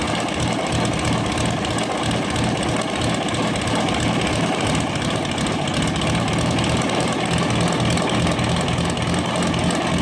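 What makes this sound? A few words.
aircraft engine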